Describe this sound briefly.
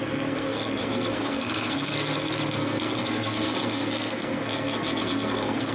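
Desktop FDM 3D printer printing: its stepper motors whir in short runs whose pitch changes with each move of the head and bed, over the steady hum of its fans, with the part-cooling fan at full speed. A few light ticks come through now and then.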